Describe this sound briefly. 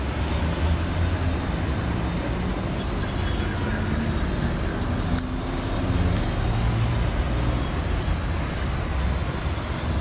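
Street traffic: cars and vans driving past with a steady low rumble of engines and tyres.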